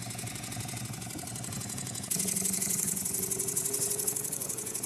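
Outboard motor of an inflatable boat running steadily at low trolling speed. About two seconds in, the sound gets louder with a strong hiss of water and air, and the motor's tone slowly rises in pitch.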